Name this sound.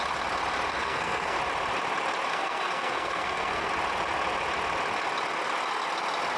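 truck engine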